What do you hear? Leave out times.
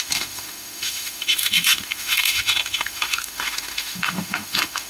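Stiff folded paper rustling and crinkling as freshly glued paper cones are pressed together by hand.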